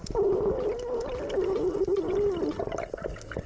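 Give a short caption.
Underwater sound during a spearfishing dive: a steady scatter of small clicks and crackles.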